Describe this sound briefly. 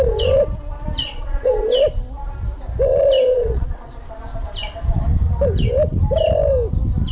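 Kelantan spotted dove in breeding condition giving its courtship coo.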